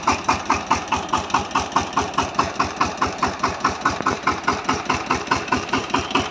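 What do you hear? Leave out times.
VST Shakti 130 DI power tiller's single-cylinder diesel engine running at idle with a steady, even beat.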